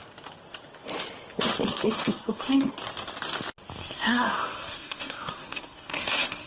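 A thin plastic shopping bag crinkling and rustling in several short bursts as a baby pulls and rummages at it.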